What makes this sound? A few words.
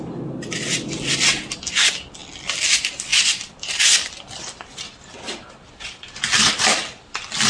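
knife chopping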